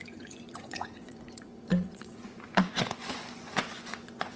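Milk being poured from a plastic bottle into a glass jar, with a soft trickle and small clicks and taps of the bottle and jar.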